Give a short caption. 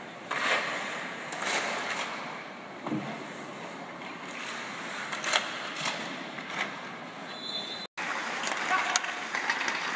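Ice hockey skates carving and scraping on the ice, with sharp clacks of sticks striking pucks scattered throughout.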